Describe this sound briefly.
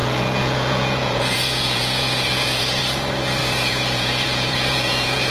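Mini hydraulic excavator's diesel engine running steadily as the machine tracks along a row, its travel alarm beeping over and over.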